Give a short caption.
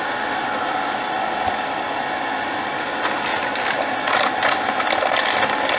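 A handheld hot-air dryer blowing steadily with a constant motor hum while it dries wet paint and powder on small paper cards.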